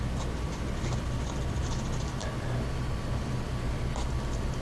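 Paring knife cutting slits into a cucumber: faint, scattered small clicks and snicks, with a couple of sharper ones past the middle, over a steady low hum.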